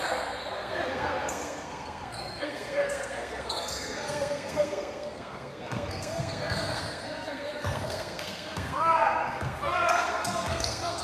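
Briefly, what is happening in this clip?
Basketball game in a large echoing gym: a ball bouncing on the hardwood court amid the scattered calls and chatter of players and spectators.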